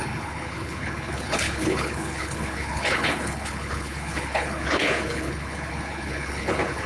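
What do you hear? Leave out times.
Hydraulic excavator's diesel engine running steadily as its bucket pushes against a tree trunk.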